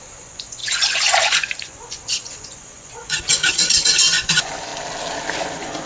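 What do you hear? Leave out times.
Close-up kitchen sounds: soft wet squishes of tender braised veal shank under a knife, a single sharp metal clink against a stainless steel pan, a brief liquid splash.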